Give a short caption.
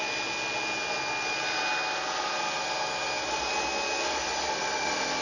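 RIDGID R45171 10-inch compact table saw with its 15-amp motor ripping a 2x6 pine board lengthwise along the fence.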